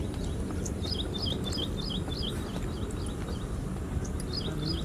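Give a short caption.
A small bird calling.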